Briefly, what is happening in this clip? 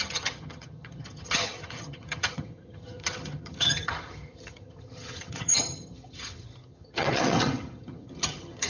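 Knocks, clicks and rubbing from a phone being handled and moved about.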